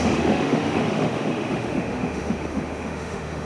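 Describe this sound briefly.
A Sperry hi-rail rail-inspection truck running along the track.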